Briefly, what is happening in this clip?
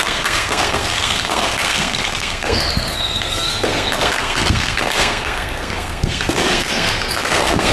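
Aerial fireworks going off: repeated bangs and dense crackling from bursting shells, with several high whistles that fall in pitch.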